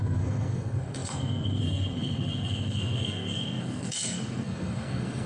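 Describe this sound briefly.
A steel spoon clinks against metal while scooping potato-and-pea filling into a dough cup.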